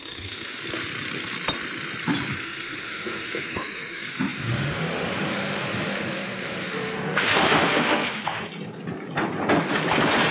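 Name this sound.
truck and rocks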